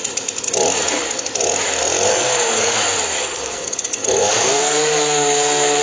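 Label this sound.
chainsaw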